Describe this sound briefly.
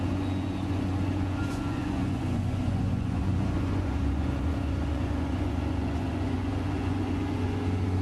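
Fuso self-loader truck's diesel engine idling steadily.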